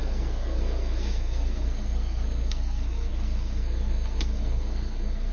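Hyundai i20 petrol engine idling steadily, heard from inside the cabin along with the heater's air blowing through the dashboard vents. It is a low, even rumble with a faint steady hum.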